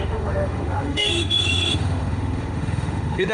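Motorbike engine running at low revs among a street crowd, with a vehicle horn tooting twice about half a second in, the second toot longer. Voices are heard near the end.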